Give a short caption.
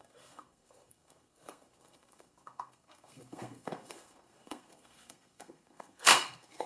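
Clear plastic shrink-wrap crinkling and tearing as it is worked and peeled off a cardboard product box, with irregular sharp crackles and rustles and a few louder sharp snaps or knocks as the box is handled.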